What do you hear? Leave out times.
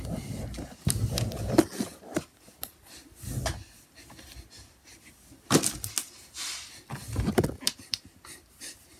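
Intermittent handling noise close to the microphone.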